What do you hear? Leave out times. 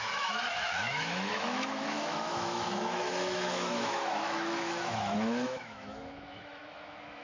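Drift cars sliding through a corner, engines revving up and down hard while the tyres squeal and skid.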